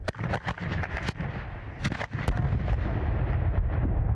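Fireworks going off: a quick string of sharp cracks and bangs over about two and a half seconds, then a loud, continuous rush of noise.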